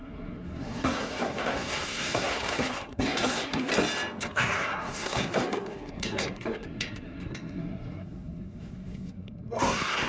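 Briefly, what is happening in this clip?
Handling and movement noise in an attic.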